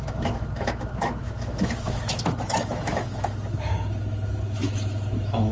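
Scattered light clicks and taps of hands working parts on a refrigerator's evaporator coil and defrost heater, over a steady low hum.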